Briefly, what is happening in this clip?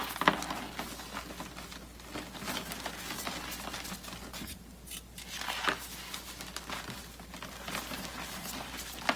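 Blocks of gym chalk being crushed by hand, crunching and crumbling with sharp cracks as pieces break and powder sifts down.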